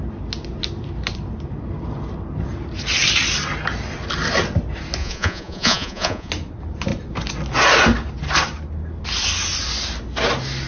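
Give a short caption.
Blue painter's tape being pulled off the roll in several short ripping pulls and rubbed down by hand onto the wooden rail of a dresser, with small clicks and rustles in between.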